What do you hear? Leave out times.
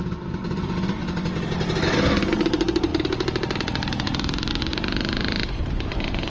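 4x4 vehicle driving slowly on a dirt trail: a steady low rumble of engine and tyres over dirt and gravel.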